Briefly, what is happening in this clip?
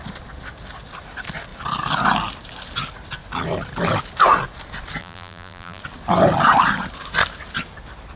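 A dog barking in five short bouts with quiet gaps between them.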